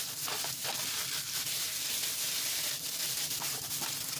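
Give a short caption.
A hand in a disposable plastic glove handling sticky bread dough, with scattered soft clicks and crinkles over a steady hiss.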